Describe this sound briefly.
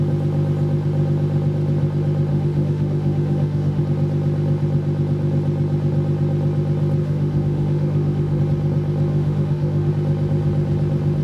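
Lexus IS350's 3.5-litre V6, breathing through a Tsudo mid-pipe with the rear mufflers deleted, idling steadily at operating temperature.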